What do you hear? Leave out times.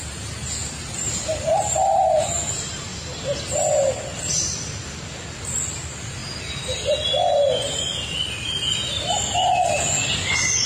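Birds calling in forest.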